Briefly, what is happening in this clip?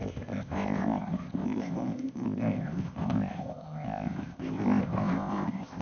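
A lion and a tiger fighting.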